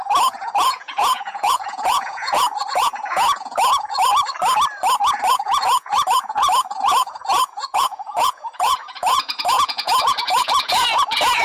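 White-breasted waterhens calling: a loud, unbroken run of quick, repeated upward-hooked notes, about three a second, with other notes overlapping. This is the call that hunters play to draw waterhens out of cover.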